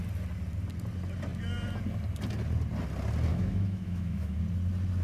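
Jeep TJ engine running at low revs as the rig crawls slowly over rock ledges, a steady low drone with small rises and falls.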